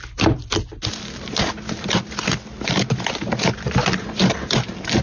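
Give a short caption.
Hands squeezing, poking and pressing slime, some of it mixed with foam beads.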